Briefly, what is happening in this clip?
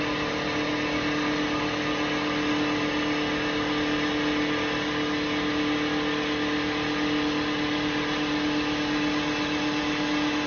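CNC wood lathe turning a wooden column: the spindle and drives make a steady whine of two main tones over the hiss of the cutter shaving the spinning wood.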